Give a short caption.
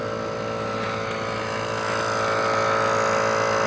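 Portable car air compressor, wired to the battery, running steadily as it pumps an off-road mud tyre back up through a coiled hose.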